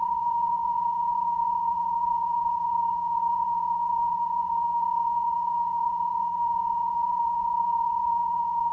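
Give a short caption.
Broadcast line-up test tone: one steady pure pitch over a faint hum.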